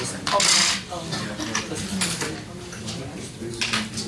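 Indistinct voices talking in the background, with a brief loud noise about half a second in and a couple of smaller clicks later.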